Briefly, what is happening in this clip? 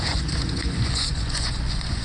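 Wind buffeting the microphone as a steady low rumble, with faint scattered clicks and rustles over it.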